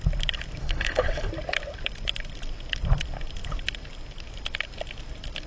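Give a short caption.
Muffled underwater water noise heard through a GoPro's waterproof housing as it moves over a rocky seabed: sloshing and gurgling with scattered sharp clicks. A low rumble grows louder in the later part.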